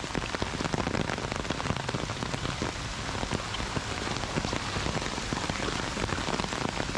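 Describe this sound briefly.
Heavy rain falling steadily, with a dense spatter of close drop hits.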